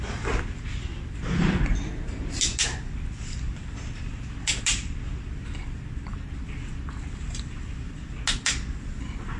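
Three pairs of short, sharp clicks, each pair a fraction of a second apart, coming a couple of seconds after one another over a low room hum.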